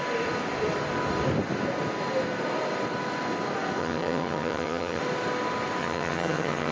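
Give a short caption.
Steady hum of a train approaching through the station, with a thin continuous whine over it.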